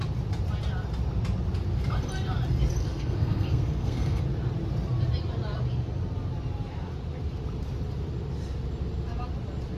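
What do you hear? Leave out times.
Interior of a 2019 New Flyer XD60 articulated bus under way.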